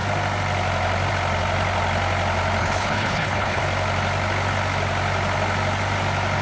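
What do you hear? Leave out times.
Diesel engine of an Escorts backhoe loader running steadily at a constant pitch while its backhoe arm loads soil.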